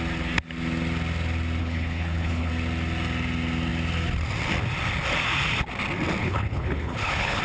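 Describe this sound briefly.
A jump plane's propeller engine drones steadily at the open door.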